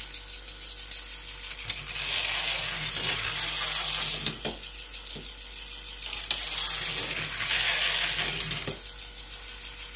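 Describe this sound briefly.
Small toy locomotive running on plastic track.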